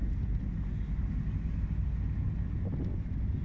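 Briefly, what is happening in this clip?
Interior noise of a moving road vehicle: a steady low engine-and-road rumble.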